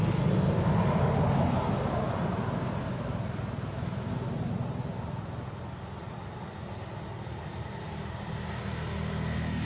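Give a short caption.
Background road traffic.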